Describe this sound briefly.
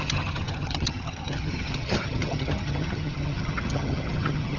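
Heavy wind buffeting on the camera microphone with scattered clicks and rattles from the moving mountain bike.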